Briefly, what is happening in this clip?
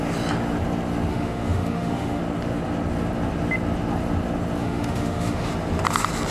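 Steady mechanical hum of boiler-room machinery running, several low tones held constant.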